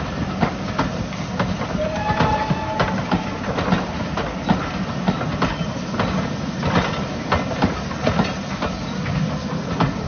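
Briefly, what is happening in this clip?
Passenger coaches of a steam-hauled train rolling past at low speed, their wheels clicking over the rail joints over a steady rumble.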